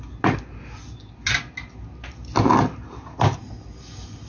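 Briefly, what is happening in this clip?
About six sharp, irregularly spaced clicks and knocks of hard plastic parts being handled, as a T12 soldering iron handle is seated in the holder of a 3D-printed case and the case is moved on the desk.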